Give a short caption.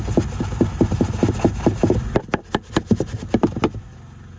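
Detail brush scrubbing all-purpose cleaner into a car's plastic door pocket.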